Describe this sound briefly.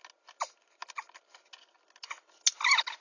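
Irregular small metallic clicks, scrapes and rattles of hands working copper wires onto a metal light switch and its screw terminals, with busier bursts of handling a few times.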